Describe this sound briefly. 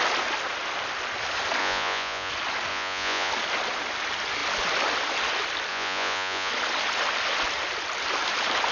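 Lake water lapping and washing in the shallows, with wind.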